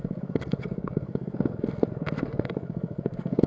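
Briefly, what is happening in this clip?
Dirt bike engine running at low revs, an even, rapid pulsing, with a few sharp knocks and scrapes over it.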